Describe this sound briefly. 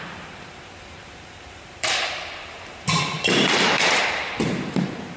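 Batting-cage practice: a pitching machine firing baseballs and a bat striking them, with a brief ringing tone at the loudest hits.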